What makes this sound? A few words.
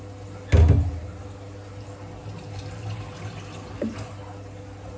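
measuring jug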